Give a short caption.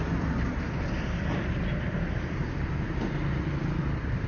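Truck engine idling steadily.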